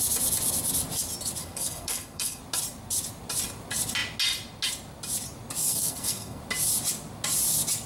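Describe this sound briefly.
Wet sandpaper scrubbed back and forth by hand along the steel blade of a 1950s Sabatier carbon-steel chef's knife. It is a fast, continuous rasping for the first two-thirds.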